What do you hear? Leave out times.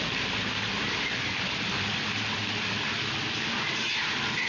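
Steady rushing of a small waterfall pouring into a pool.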